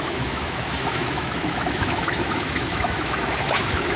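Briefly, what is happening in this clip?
Small forest stream running and splashing over rocks in little cascades.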